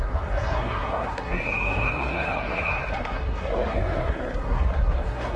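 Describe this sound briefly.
Footballers shouting calls to one another across an Australian rules football ground.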